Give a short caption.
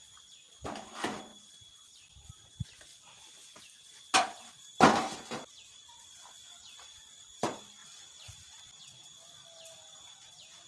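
Heavy stones clunking as they are dropped into a wheelbarrow and onto the stones already in it.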